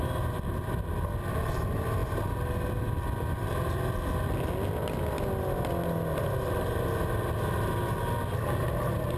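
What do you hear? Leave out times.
Small pulling-tractor engine running loud and steady close by, its pitch rising and falling a few times as it is throttled.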